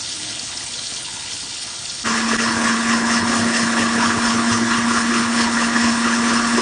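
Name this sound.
frying onions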